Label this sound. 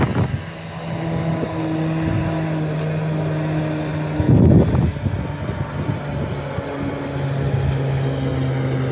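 lawn mower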